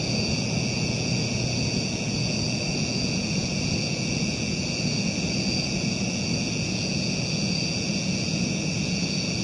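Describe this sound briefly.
Steady night chorus of insects: a shrill, unbroken drone in several high bands with a slight pulsing, over a low, steady rumble.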